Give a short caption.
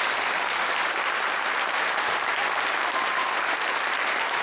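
Audience applauding.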